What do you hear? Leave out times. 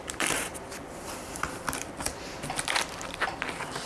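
Sealed cardboard box being opened by hand: packing tape pulled and torn and cardboard flaps handled, in scattered clicks and short scrapes.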